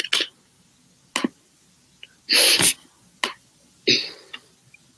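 A few sharp, separate clicks in a quiet room. About two and a half seconds in comes a short, loud breathy burst from a person, and a softer, shorter one follows about a second and a half later.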